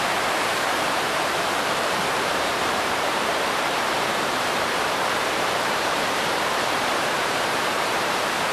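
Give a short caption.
Steady rush of white-water rapids where the Alaknanda and Mandakini rivers meet.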